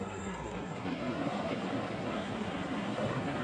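Road traffic noise: vehicles passing on a city street, a steady noise that gets a little louder about half a second in.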